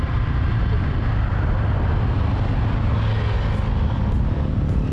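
Steady rush of wind buffeting a moving action camera's microphone at speed, with road noise underneath.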